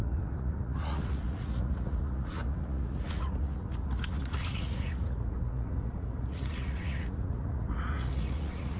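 Fishing reel being cranked in short spells of scratchy, clicking winding, about five times, over a steady low rumble of wind on the microphone.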